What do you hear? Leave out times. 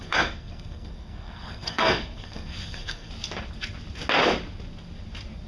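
A small black furry rabbit-shaped object tossed again and again onto a white surface, each landing a short, sharp slap.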